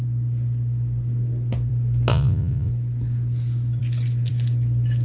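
Hands handling a corn-tortilla taco on a plate: two sharp clicks about two seconds in, then faint light ticks and rustles near the end as the tortilla is taken up. A steady low hum runs underneath.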